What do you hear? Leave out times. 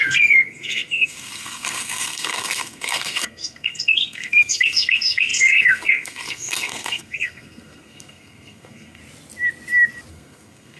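A small songbird singing in phrases of rapid trills and chirps with short pauses between them.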